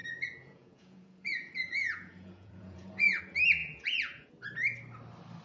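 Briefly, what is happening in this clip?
Tame cockatiel singing. A few separate short calls come first.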